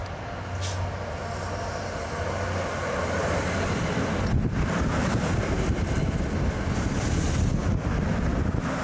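NJ Transit passenger train approaching and its coaches rolling past close by: a rising rush of wheel and air noise over a low steady hum, loudest in the second half as the cars go by.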